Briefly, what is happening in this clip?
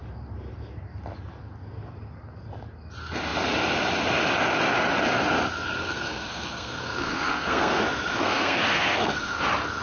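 Garden hose spray nozzle spraying water onto potting soil in two long bursts.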